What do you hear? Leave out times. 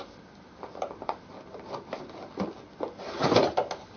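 Paper dust bag being worked free and lifted out of a vacuum cleaner's bag compartment: scattered paper crinkles and small plastic clicks from the bag tab.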